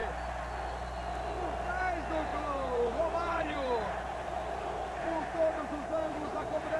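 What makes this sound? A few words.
commentator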